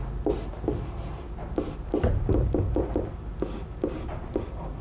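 A marker pen writing by hand on a sheet: a dozen or so short, faint strokes and taps at an uneven pace.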